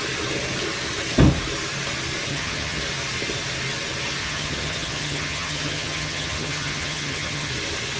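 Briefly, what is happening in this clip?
Water running steadily from a bathroom tap, a constant even hiss.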